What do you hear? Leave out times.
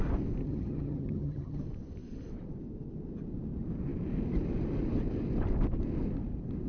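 Wind buffeting the microphone of a selfie-stick camera on a paraglider in flight: a loud, low rumble of rushing air that swells and eases in gusts.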